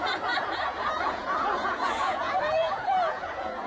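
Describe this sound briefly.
A woman laughing and giggling almost without a break as hardened wax is peeled slowly from her underarm.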